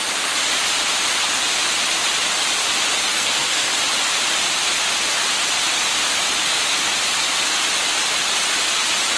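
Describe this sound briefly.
Small waterfalls cascading over rocks into a stream: a steady, unbroken rush of splashing water.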